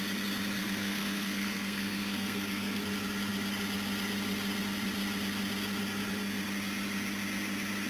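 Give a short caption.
Metal lathe running with a steady motor hum while a large twist drill in the tailstock cuts into a spinning steel bushing.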